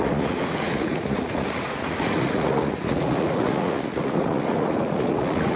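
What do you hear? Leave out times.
Wind buffeting the microphone over the wash of waves around a small sailboat under sail, a steady rushing noise with a few brief hissing swells.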